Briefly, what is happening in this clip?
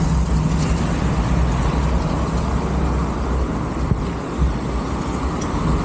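Car driving along a street: a steady low rumble of engine and tyres on the road, with air rushing past.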